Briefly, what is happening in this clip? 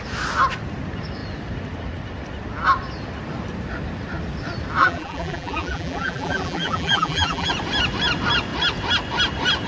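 Canada geese honking: a few single honks.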